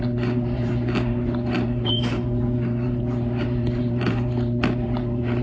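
Crunchy baked cornstarch chunks being chewed: a run of short, irregular crunches about two to three a second, over a steady low hum.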